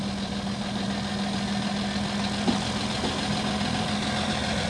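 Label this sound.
railbus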